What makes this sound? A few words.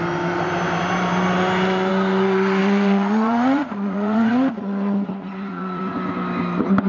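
drift car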